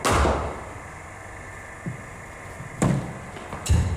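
A cricket ball being delivered by a bowling machine in an indoor net: four sharp knocks of the ball, echoing in the hall, the loudest about two and a half seconds in.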